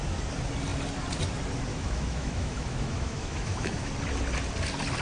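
Shallow pool water sloshing and splashing around wading legs and a pushed swim ring, under a steady low wind rumble on the microphone.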